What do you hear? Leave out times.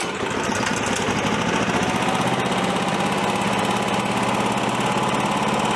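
A freshly valve-adjusted Predator 420cc single-cylinder OHV engine on a longtail mud motor runs steadily.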